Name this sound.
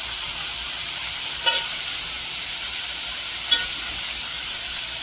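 frying pan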